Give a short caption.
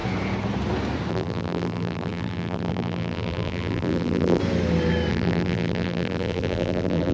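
Car engines running as cars drive slowly past in a line.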